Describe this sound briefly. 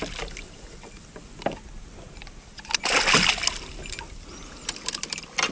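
Irregular rustling and knocking of hands, line and gear against a plastic fishing kayak as a caught fish is unhooked and stowed, in uneven bursts.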